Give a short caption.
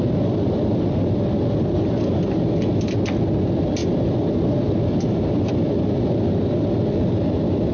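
Steady cabin noise of an Embraer 190 airliner in flight, a low even rush of its two CF34 turbofans and the airflow heard from a seat over the wing. A few faint ticks come through, mostly in the later part.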